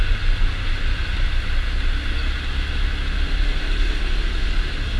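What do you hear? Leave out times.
Honda Dio scooter's engine running in slow traffic, with a steady low rumble on the microphone.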